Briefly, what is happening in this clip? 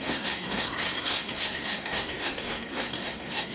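Hand-operated tin flour sifter being worked.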